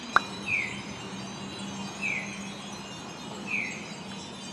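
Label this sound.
chime tone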